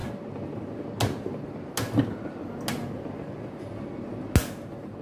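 Half a dozen sharp, irregularly spaced clicks from the metal wire guard of an Điện Cơ Hải Phòng electric fan as its halves are fitted together and the rim clips snapped shut; the loudest comes near the end.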